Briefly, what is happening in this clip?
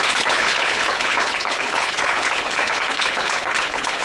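Audience applauding.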